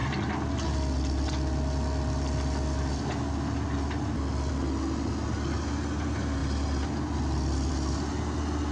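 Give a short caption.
Komatsu PC130F excavator's diesel engine running steadily while its bucket digs at a tree stump.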